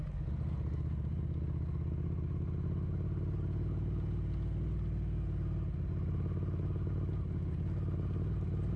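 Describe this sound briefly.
Ducati Scrambler Desert Sled's air-cooled 803 cc L-twin engine running steadily while riding, dipping briefly a few times.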